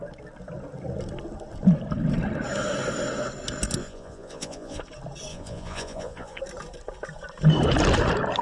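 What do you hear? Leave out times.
Underwater water noise with a diver's breathing cycle.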